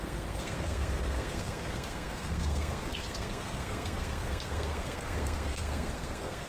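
Heavy rain falling steadily, with scattered sharp drops striking close by. It cuts off suddenly near the end.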